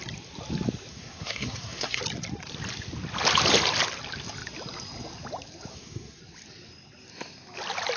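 Pond water splashing and sloshing in several short bursts, the loudest about three seconds in, as a gill net is laid among lotus plants.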